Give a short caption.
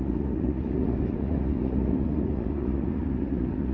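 Freight train of covered hopper wagons rolling past at a steady speed: a continuous rumble of wheels on rails, with faint clicks in the later part.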